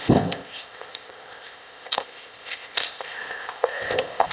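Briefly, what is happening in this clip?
Utility knife cutting into drywall.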